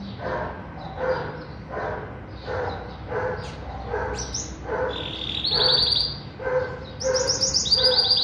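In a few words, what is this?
songbird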